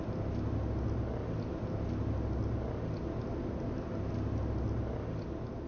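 Steady low rumble of a moving vehicle, fading out near the end.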